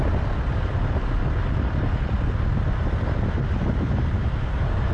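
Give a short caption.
Steady rumble of a motorhome on the move, road and engine noise with wind buffeting the microphone.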